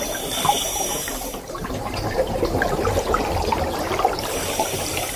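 Muffled water noise recorded underwater: low sloshing and rumbling with faint scattered ticks.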